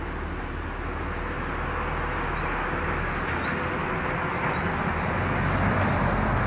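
Outdoor ambience: a steady rushing noise that grows slightly louder, with a bird giving a short rising chirp a few times.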